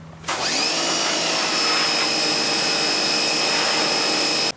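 Electric pressure washer running while spraying water into a car's engine bay. The motor starts about half a second in with a rising whine, runs steadily, and cuts off suddenly near the end as the trigger is released.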